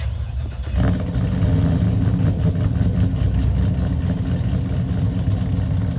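Chevrolet TrailBlazer SS's 6.0-litre V8 running loud through its exhaust. The sound swells sharply just over half a second in and holds there.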